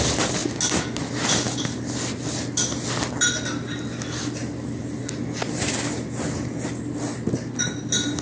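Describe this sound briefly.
Scattered light taps, clicks and rustles of a kitten playing on a hardwood floor around a fabric cat tunnel and small toy balls, over a low steady hum.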